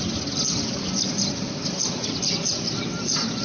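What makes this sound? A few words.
chirping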